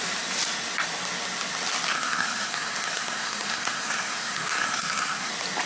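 Coffee being spat onto a paper journal page: faint, scattered pattering of droplets landing on paper, with one sharp click about half a second in.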